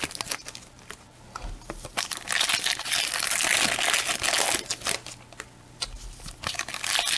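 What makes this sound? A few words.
card pack wrapper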